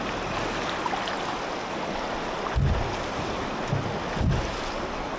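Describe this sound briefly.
Rushing river water and wind noise around a drifting boat moving through a choppy run, with several dull thumps.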